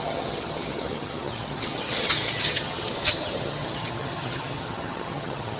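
Steady background hiss with a faint low hum, and a few light clicks and rustles of hands handling plastic pipe pieces between about one and a half and three seconds in.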